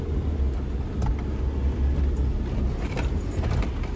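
A car's engine and tyres rumbling low and steady in the cabin while driving on a bumpy dirt trail. Loose items rattle and click a few times about three seconds in.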